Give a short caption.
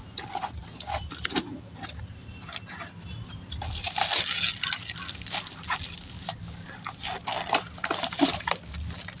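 Cardboard box being torn open and plastic bubble wrap crinkling as it is handled: irregular crackles, scrapes and taps.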